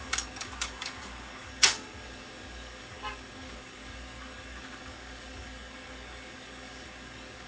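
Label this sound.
VCR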